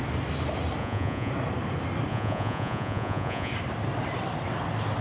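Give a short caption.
NR class GE diesel-electric locomotive hauling a container train around a curve.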